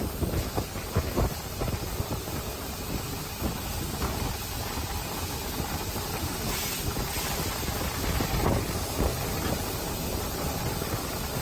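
Cab noise of Nickel Plate Road 765, a 2-8-4 Berkshire steam locomotive, under way: a steady hiss and rumble with irregular clanks and knocks. A brief louder hiss comes about six and a half seconds in.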